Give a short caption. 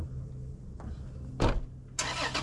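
Toyota Tacoma pickup.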